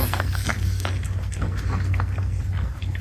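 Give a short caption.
Small Chihuahua licking and lapping whipped cream off a leather couch: faint, quick wet smacks and tongue clicks, over a steady low hum.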